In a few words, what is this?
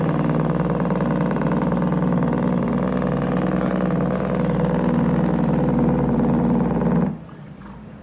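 truck engine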